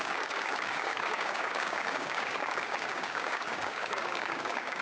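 Large crowd of spectators applauding, a dense steady clapping.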